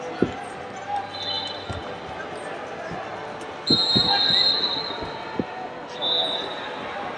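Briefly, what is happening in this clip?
Busy wrestling-arena sound: high referee whistle blasts several times.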